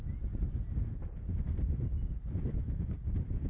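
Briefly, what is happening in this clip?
Wind buffeting the camera microphone on an open sea pier: a heavy low rumble that swells and eases unevenly.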